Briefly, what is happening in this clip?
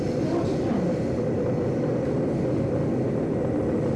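A Singapore Downtown Line MRT train running through a tunnel, heard from inside the carriage: a loud, steady rumble and hum of wheels and traction equipment.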